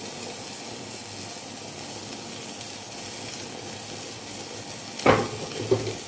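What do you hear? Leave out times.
Pizza base gently sizzling in olive oil in a non-stick frying pan over a low gas flame: a steady soft hiss.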